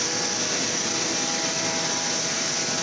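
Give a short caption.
Steady, loud running noise of particleboard production-line machinery at the hot-press loader and unloader, a constant high whine over a dense mechanical hum.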